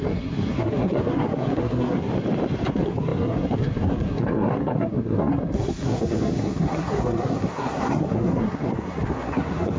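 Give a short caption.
Vintage passenger carriages of a steam-hauled museum train rolling past at close range: a steady rumble of wheels on the rails with frequent small clicks. Wind is audible on the microphone.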